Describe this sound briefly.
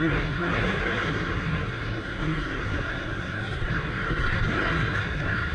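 Snowmobile engine heard from the rider's seat, revving up and down as it ploughs through deep powder snow.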